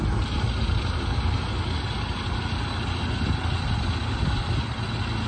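Engine of a rubber-tracked crawler carrier loaded with rice sacks idling steadily with a low, even hum.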